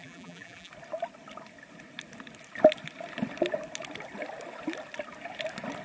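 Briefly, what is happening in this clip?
Sea water sloshing and gurgling around a swimmer's camera, with several sharper bubbly gurgles and splashes.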